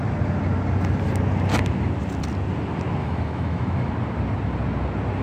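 Steady outdoor background rumble with a low hum, like distant road traffic, with a few short sharp clicks about a half to two seconds in.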